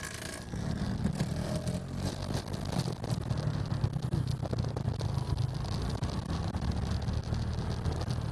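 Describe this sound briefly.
Motorcycle engine running steadily on a ride through city traffic, with an even hiss of wind on the microphone and other vehicles around.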